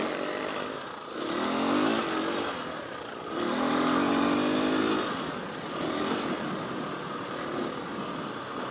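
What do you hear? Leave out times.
Husqvarna FE350 single-cylinder four-stroke dirt bike engine running while riding.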